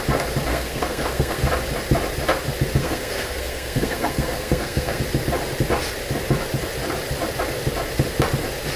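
Sharpie marker writing on paper: faint, quick, irregular squeaks and taps of the pen strokes.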